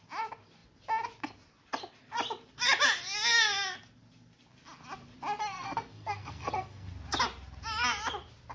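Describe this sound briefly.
Newborn baby crying in short repeated wails.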